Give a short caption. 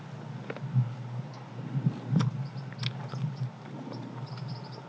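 Close-up chewing of grilled smoked duck meat: wet mouth smacks and small clicks, with a few sharper clicks now and then.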